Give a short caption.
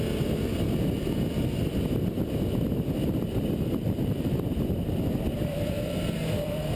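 Mazda MX-5 NB's 1.8-litre inline-four pulling hard on track, its pitch climbing through each gear and dropping back at the shifts, under a dense rush of wind and road noise.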